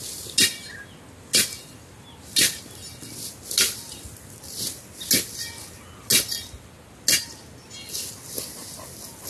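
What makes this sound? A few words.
machete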